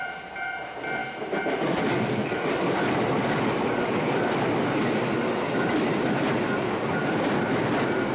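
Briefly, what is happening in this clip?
Japanese level-crossing alarm bell ringing in a steady, evenly repeated ding.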